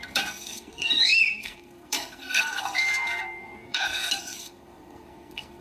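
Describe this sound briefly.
A metal utensil stirring chicken feet and peanuts in a pot, knocking and scraping against the pot with a string of sharp clanks, two brief ringing tones and a short squeak.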